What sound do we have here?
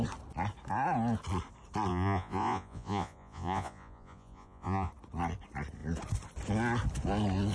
Sound effects > Animals
Malinois Dog Sounds
Malinois Belgian Shepherd dog groaning and moaning and making other sounds while picking up chunks of tree trunks. Collage from multiple iPhone 15 Pro videos. Extracted and uploaded with permission using Audacity. The Audacity Labels txt (actually tsv) for the cut points is: 0.000000 0.741723 0.741723 2.049478 2.049478 2.766893 2.766893 4.752766 4.752766 5.227438 5.227438 6.398889 6.398889 9.395465 9.395465 16.328435 16.328435 17.224671 17.224671 18.269592 18.269592 22.325488 22.325488 23.767937 23.767937 25.180635 25.180635 26.158299 Except something doesn't quite work with copying or displaying the tabs.
bark, barking, complaining, fuss, groan, grumbling, moan